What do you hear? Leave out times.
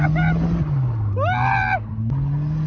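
Turbocharged Nissan D21 Hardbody mini truck's engine pulling hard while drifting.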